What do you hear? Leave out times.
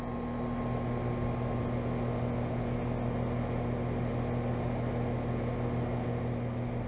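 Carrier Comfort Series central air conditioner condensing units running with a steady compressor hum and fan noise.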